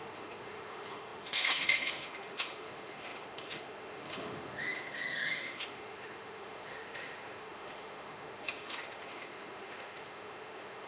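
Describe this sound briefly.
Thin aluminium drink-can strips being bent and handled, giving scattered light metallic clicks and crinkles.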